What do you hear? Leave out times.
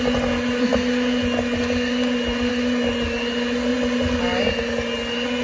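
Handheld electric mixer running steadily at one speed, its beaters working through peanut butter cookie dough in a stainless steel bowl as flour is slowly added.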